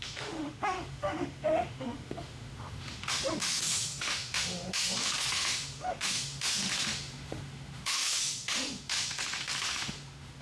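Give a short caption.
Short, sharp swishing slaps in quick, irregular runs from a padded bite suit and a helper's stick, as a Malinois puppy grips and tugs the suit leg.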